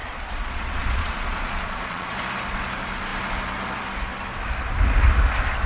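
Ford New Holland 7840 tractor's six-cylinder diesel engine running steadily as it pulls a Fella rotary rake through cut grass. About four and a half seconds in, a low rumble grows louder and more uneven.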